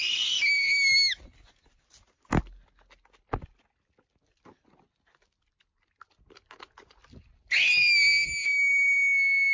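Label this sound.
scream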